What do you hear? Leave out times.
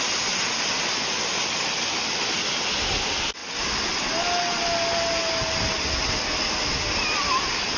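Waterfall splashing down onto rock.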